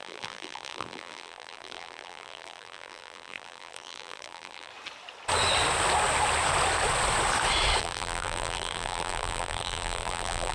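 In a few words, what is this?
creek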